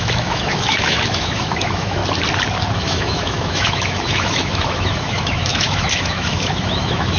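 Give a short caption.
Hands working in wet mud and shallow water, with small wet clicks and trickles, over a steady low hum.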